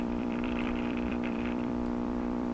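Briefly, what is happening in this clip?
Steady hum with many overtones from a Lafayette HA-63 tube communications receiver's speaker, the mains hum of bad electrolytic filter capacitors.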